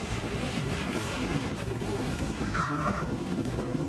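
Wind buffeting the camcorder microphone, a steady low rumbling noise, with a brief faint higher sound about three seconds in.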